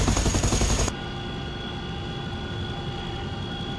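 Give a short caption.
Helicopter noise: a steady turbine and gearbox whine heard from inside the cockpit.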